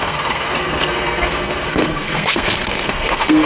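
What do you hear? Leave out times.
Wall-mounted heater running loudly with a steady mechanical hum and whir, a sound likened to an Indian railway station.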